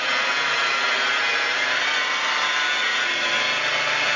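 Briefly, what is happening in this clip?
Electric rotary polisher running steadily, its spinning foam pad buffing compound into a car's painted fender.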